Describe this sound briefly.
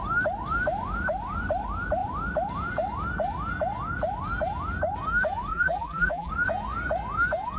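Ambulance siren on a rapid yelp.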